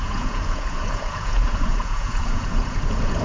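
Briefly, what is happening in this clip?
River current flowing over a shallow, rocky riffle: a steady sound of running water.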